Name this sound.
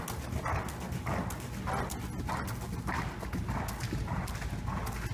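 horse hooves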